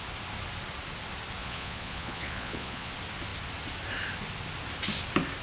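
Steady high-pitched trill of crickets, with a brief rustle near the end.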